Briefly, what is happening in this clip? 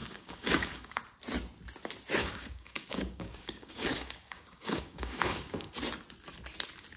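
A large lump of thick slime being kneaded, pressed and stretched by hand, giving dense crackling, clicking and tearing noises in three spells with two short pauses between them.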